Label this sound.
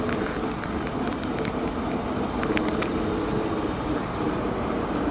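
traffic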